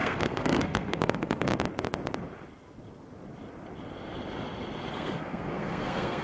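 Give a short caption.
Wind rushing over the camera microphone in flight under a tandem paraglider.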